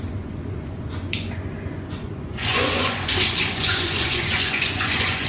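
Water running from a tap into a bathroom sink, starting abruptly about two and a half seconds in and running steadily for about four seconds before cutting off.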